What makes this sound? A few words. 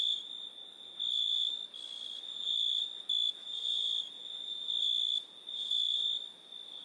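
insect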